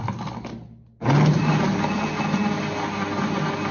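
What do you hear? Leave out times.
Philips countertop blender blending a smoothie.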